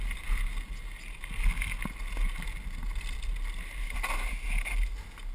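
Mountain bike descending a dirt trail at speed: wind buffeting the on-board camera's microphone as a steady low rumble, with tyre and frame rattle and a few sharp knocks about one and a half seconds in.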